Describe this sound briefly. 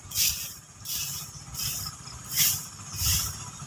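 Broom sweeping dry leaves and grit across packed dirt.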